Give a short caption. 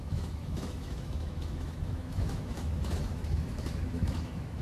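Ride noise inside a 2018 Blue Bird Vision school bus on the move: a steady low rumble from engine and road, with frequent rattles and knocks from the body and windows over bumps.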